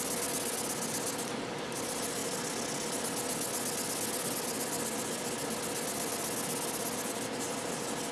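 Wet-or-dry sandpaper rubbing back and forth over an oiled walnut rifle stock: wet sanding with Tru Oil gunstock finish to work up a slurry of wood dust and finish that fills the grain. It is a steady rubbing.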